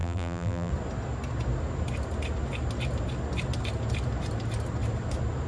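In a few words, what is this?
hand tool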